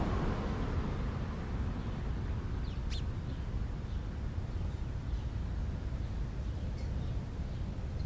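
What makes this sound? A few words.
outdoor ambience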